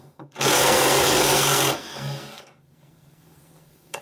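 Cordless power driver with a 16 mm socket running for about a second and a half, backing out a hold-down bolt, then winding down.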